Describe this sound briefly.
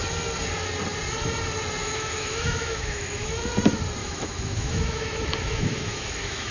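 Furibee X215 Pro racing quadcopter's brushless motors and propellers whining in flight, the pitch wavering up and down as the throttle changes.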